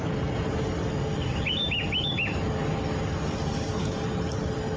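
A songbird calling: one quick phrase of four short, downward-sweeping chirps about one and a half seconds in. Under it is a steady, low outdoor background noise.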